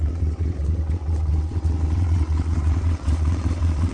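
Chinese 250cc ATV's single-cylinder four-stroke engine idling steadily. It holds a good idle with the choke off, its carburetor freshly cleaned and air-mixture screw adjusted.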